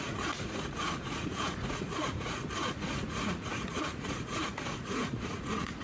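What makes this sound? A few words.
saw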